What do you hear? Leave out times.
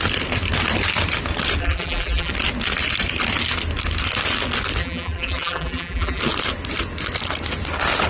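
Black gift wrap crinkling and rustling continuously, with many small crackles, as it is folded and creased by hand around a box.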